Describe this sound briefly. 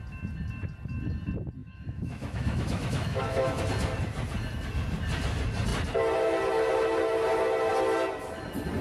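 CSX GP38-3 diesel locomotive blowing its air horn for a grade crossing in a series of blasts.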